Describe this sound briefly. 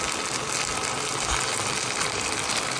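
Gravy sizzling and bubbling steadily on a hot cast-iron sizzling plate around a T-bone steak, a dense hiss full of fine crackles.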